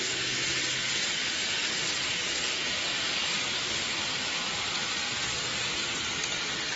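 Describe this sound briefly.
N-gauge model train running along the track, a steady hissing rumble of wheels on rail and its small motor.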